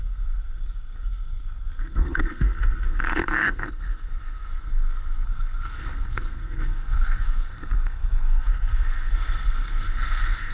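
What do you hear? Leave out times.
Wind buffeting the action camera's microphone over the hiss and scrape of skis sliding on packed snow during a downhill run.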